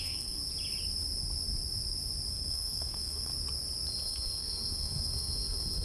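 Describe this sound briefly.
Steady outdoor insect chorus: a continuous high buzz at two pitches.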